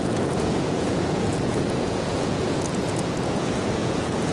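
Heavy ocean surf breaking on a rocky, stony beach: a steady, unbroken wash of waves.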